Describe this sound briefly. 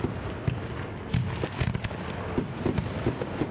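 Large professional fireworks display: aerial shells and ground-level effects going off continuously, a dense stream of bangs and crackling with no pause.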